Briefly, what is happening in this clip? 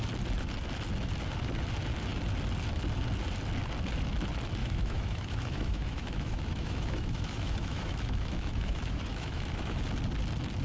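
Heavy rain hitting a moving car, heard from inside the cabin, over the steady noise of the car driving on a wet road.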